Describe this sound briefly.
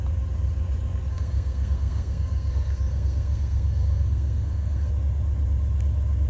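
Low, steady engine rumble from a heavy vehicle, growing slowly louder.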